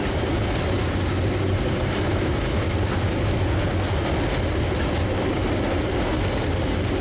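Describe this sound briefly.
Container wagons of a long freight train rolling past close by, a steady loud rumble of steel wheels on the rails.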